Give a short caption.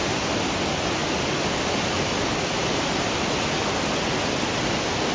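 Steady rush of river water pouring through a rock canyon.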